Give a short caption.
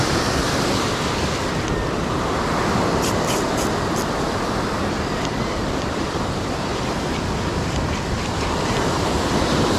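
Sea surf breaking and washing over a rocky shore.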